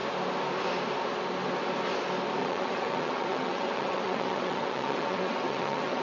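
Monarch 24N geared-head engine lathe running under power, a steady mechanical hum with several constant tones from its headstock gearing.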